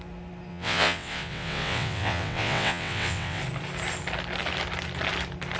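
Plastic packaging of a pack of disposable diapers crinkling and rustling as it is handled, starting about half a second in.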